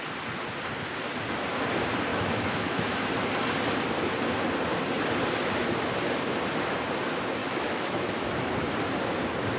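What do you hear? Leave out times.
Sea waves washing against a rocky shore.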